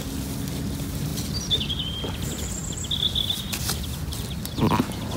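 Birds singing, with high chirps and a short trill in the first half, and a brief bleat from a Zwartbles sheep about four and a half seconds in.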